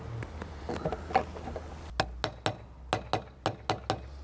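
Soft-faced mallet tapping the bearing housing of a Volvo S130 saildrive back into the leg, seating the housing with its new seals and greased O-rings. A few faint knocks come about a second in, then about eight sharp, separate taps in the second half, roughly three a second.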